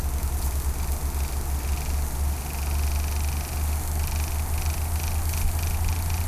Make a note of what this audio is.
reel to reel tape machine start stop rewind spinout flappy smaller reel
reel, start, rewind, spinout, stop, flappy